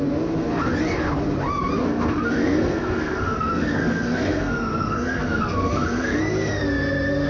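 Drift car's engine heard from inside the cockpit, revving up and down repeatedly as the throttle is worked through a drift, climbing and holding high near the end, with tyre skid noise underneath.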